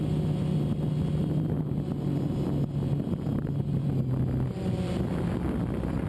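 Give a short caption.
DJI Phantom quadcopter's motors and propellers humming loudly, close to the onboard camera.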